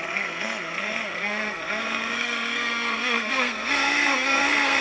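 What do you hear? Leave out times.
Glow-fuel nitro engine of a Hot Bodies Lightning GT radio-controlled car running.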